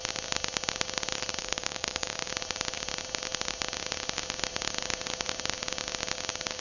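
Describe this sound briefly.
Stock car's V8 engine running at steady, constant high revs, heard from inside the cockpit, where the mic overloads so it comes through as a harsh, hiss-like noise with one steady engine tone.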